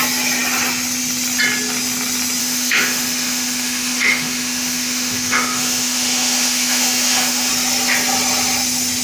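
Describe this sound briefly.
Oxy-fuel gas cutting torch hissing steadily as it cuts through steel plate.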